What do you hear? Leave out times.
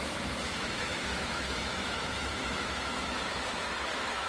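Freight train hauled by an electric locomotive passing close at speed: a steady rush of wagon wheels on the rails, with thin squealing tones that drift slowly in pitch.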